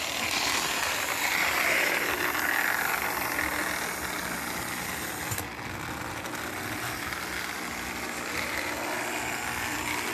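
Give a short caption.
Two Lionel No. 60 toy trolleys running together on three-rail track: a steady whirring and rattling from their small electric motors, gears and wheels, with a few short low thumps.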